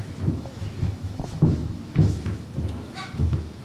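Irregular low thumps and shuffling of children's footsteps as they walk off the platform, in a large hall, with a brief faint child's voice about three seconds in.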